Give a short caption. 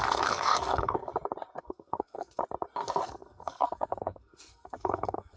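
Shrub leaves and twigs brushing and rustling against the camera as it is carried through the bush.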